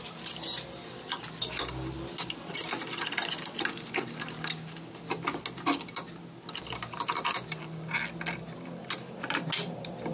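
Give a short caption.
Light clicks and clinks of small metal lantern parts being handled.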